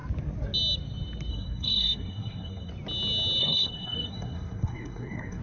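Referee's whistle blown three times: two short blasts and then a long one, shrill and high-pitched. This is the full-time whistle ending the match.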